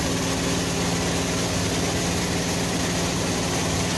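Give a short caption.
A motor running steadily with a low hum and a constant hiss.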